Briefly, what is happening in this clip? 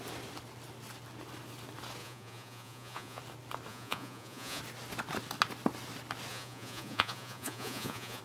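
Cloth rustling and small scattered clicks and taps as a small sewn fabric parka is handled and fitted onto a plush toy bear, over a faint steady low hum.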